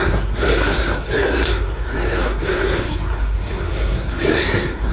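A man breathing audibly in short, soft breaths, with a single short click about one and a half seconds in.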